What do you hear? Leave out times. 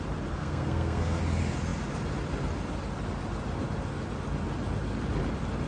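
Road traffic heard from a moving vehicle on a city street: a steady drone of engines and road noise.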